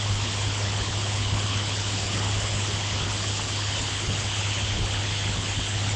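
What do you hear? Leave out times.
Slow boat's inboard engine running steadily with a constant low hum, under the rush of water along the hull.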